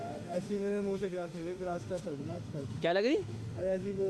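A man's voice talking, with a short rising vocal cry about three seconds in, over light street traffic.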